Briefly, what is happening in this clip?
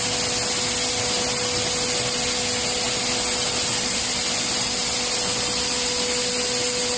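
Tube ice machine running during a factory test: a steady mechanical hum with a constant tone over a strong hiss, as cut ice tubes are discharged.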